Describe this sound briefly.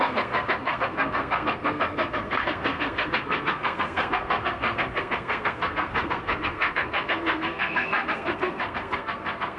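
A train running.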